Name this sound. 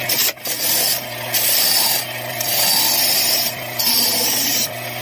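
disc sander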